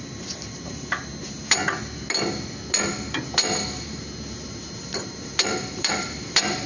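Sledgehammer blows on steel inside a concrete pump's water box. There are about nine sharp, ringing strikes, roughly two a second, starting about half a second in, with a short pause midway.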